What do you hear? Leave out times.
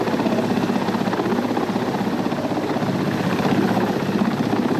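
Mil Mi-17 military transport helicopter hovering low, its rotor downwash blowing across wet grass.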